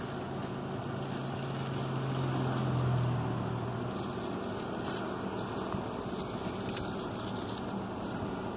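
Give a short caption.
Roadside ambience.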